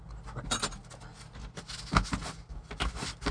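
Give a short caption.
Handling noise of a laptop: irregular clicks, scrapes and knocks as a small tool picks debris out of the seam at the corner of the Dell Latitude E5570's base, and the laptop is slid and turned on the desk.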